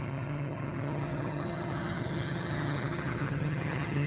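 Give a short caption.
A motor vehicle engine running steadily with a low hum, slowly getting louder.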